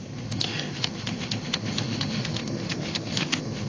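Daiwa Alphas Air TW baitcasting reel being cranked to retrieve line after a cast: a steady running sound with a rapid, even run of light ticks, several a second.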